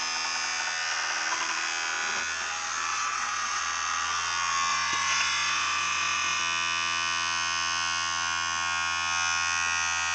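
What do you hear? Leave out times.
Vibrating-toothbrush motor buzzing steadily inside a foil-tray boat afloat, run from a nearly flat 9-volt battery.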